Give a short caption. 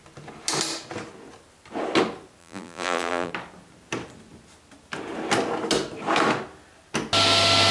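Shallow drawers rolled in and out on metal ball-bearing drawer slides, a string of short sliding runs and knocks as they open and shut.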